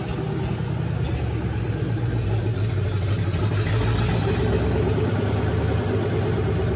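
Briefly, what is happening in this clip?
GM 8.1-liter Vortec big-block V8 running just after its first start in the swapped truck, idling steadily.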